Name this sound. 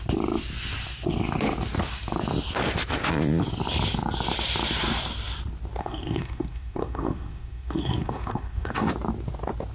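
cat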